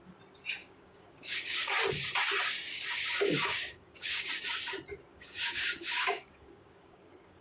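Scrubbing strokes as a kitchen shelf is rubbed clean by hand, with a long stretch of scrubbing followed by two shorter strokes, stopping a little after the middle.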